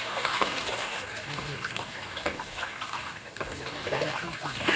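Swimming-pool water splashing and lapping lightly as people swim through it, with many small scattered splashes.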